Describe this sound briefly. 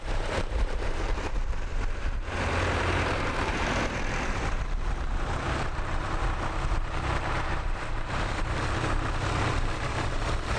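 Diesel tractor engines running steadily as several tractors drive past one after another.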